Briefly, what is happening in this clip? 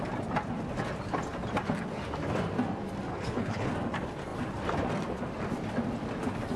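Moving truck heard from inside its open wooden cargo bed: a steady rumble with constant irregular knocking and rattling of the boards and loose load.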